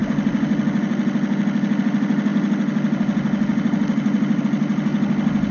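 Small outboard motor pushing an inflatable dinghy, running steadily with a fast, even putter.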